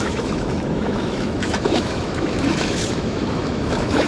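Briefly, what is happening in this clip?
A walleye splashing at the surface several times in short bursts as it is reeled in on a spinning rod. Steady wind noise on the microphone runs underneath.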